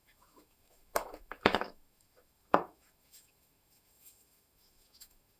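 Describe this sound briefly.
Glass prisms handled on a wooden workbench and freed from a spring clamp: a few knocks and clicks.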